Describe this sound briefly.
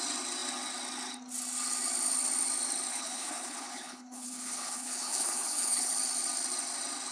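Wood lathe running with a steady motor hum while a hand-held turning tool cuts into a spinning wooden blank, a rough scraping hiss of shavings coming off.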